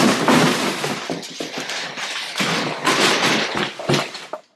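Rustling and clattering from unpacking a boxed pots-and-pans set, with many sharp knocks. It cuts off abruptly near the end.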